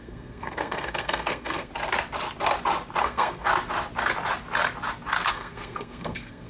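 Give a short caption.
Scissors cutting a Chalk Couture transfer sheet.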